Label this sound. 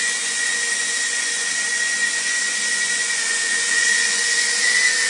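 drone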